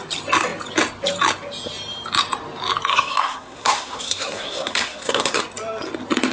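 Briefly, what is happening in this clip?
A person biting and chewing chunks of hard clear ice.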